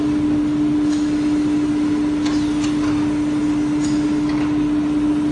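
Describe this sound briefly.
Automatic melamine tableware edge-grinding machine running: a steady hum with scattered clicks and clacks of the mechanism.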